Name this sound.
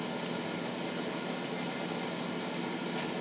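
lathe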